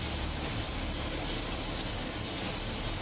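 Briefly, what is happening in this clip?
Steady rushing noise of aircraft turbine engines running, with a thin, constant high whine over it.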